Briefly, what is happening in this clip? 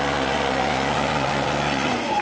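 Mahindra 575 tractor's diesel engine running hard under load.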